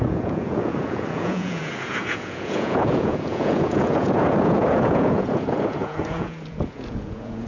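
Front-wheel-drive Toyota Yaris rally car of 1.5 litres or less driving past at speed on a tarmac stage. The engine and tyre noise build as it approaches, are loudest from about two and a half to five and a half seconds in as it passes, then fade as it drives away.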